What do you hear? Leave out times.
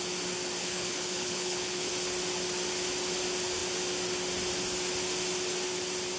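Rolls-Royce Gem turboshaft engine from a Westland Lynx helicopter running at a steady speed: an even turbine rush and hiss with a constant low hum beneath it.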